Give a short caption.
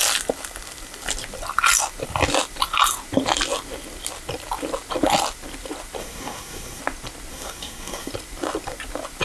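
A person biting and chewing crunchy food: Korean street desserts (hotteok and grilled rice cake). There are many small crackling chews.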